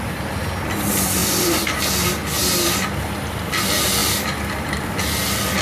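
Electric citrus juicer's motor humming steadily while orange halves are pressed onto its spinning reamer, giving several bursts of hiss, each under a second long, as the fruit is juiced.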